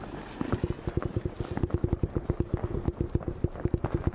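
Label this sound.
firework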